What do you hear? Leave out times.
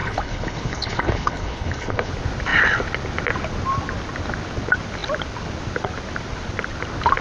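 Choppy sea water lapping and splashing against a bangka's bamboo outrigger and wooden hull, with scattered sharp clicks and knocks throughout.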